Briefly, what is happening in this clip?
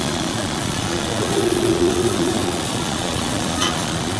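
Denver & Rio Grande No. 340, a narrow-gauge steam locomotive standing at rest, hissing steadily, with three brief sharp knocks in the course of it.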